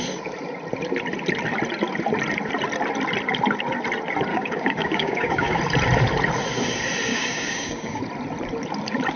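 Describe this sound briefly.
Scuba diver breathing through a regulator underwater, heard through a waterproof camera housing.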